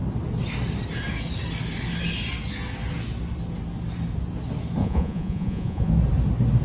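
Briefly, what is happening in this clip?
Cabin noise of an SMRT R151 metro train running: a steady rumble of wheels on track.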